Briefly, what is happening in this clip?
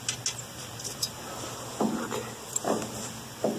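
Small metal clicks and clinks of washers and nuts being fitted by hand onto the carburetor mounting studs of a 1955 Ford 800-series tractor.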